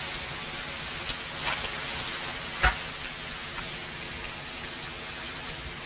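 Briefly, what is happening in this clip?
Steady hiss of rain, with a few sharp clicks scattered through it.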